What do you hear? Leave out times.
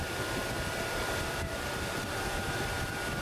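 DC-powered split air conditioner just switched on and cooling: air rushes steadily from its vents.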